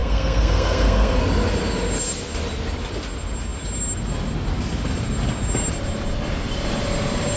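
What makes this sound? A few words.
machinery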